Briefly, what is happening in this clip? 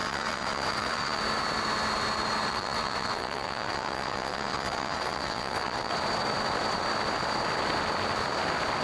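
Bixler V1 foam model plane's brushless electric motor and pusher propeller running steadily, heard from on board, with a high whine that wavers slightly in pitch over a constant rush of wind.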